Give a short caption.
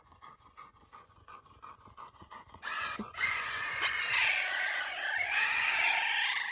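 High-pitched animal cries, loud and close.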